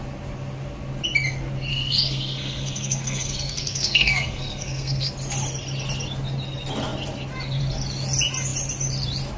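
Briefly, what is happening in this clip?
Male Gouldian finch singing.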